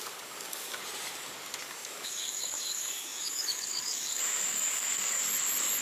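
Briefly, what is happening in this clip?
Insects trilling in a steady, high-pitched drone.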